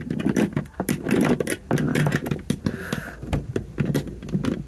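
Lego bricks clicking and rattling as pieces are pressed and snapped into place on a model, a run of quick, irregular plastic clicks and taps.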